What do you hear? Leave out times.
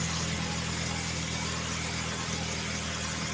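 Motorcycle engine running at road speed with wind rushing over the microphone; the engine note shifts in pitch now and then as it speeds up and eases off.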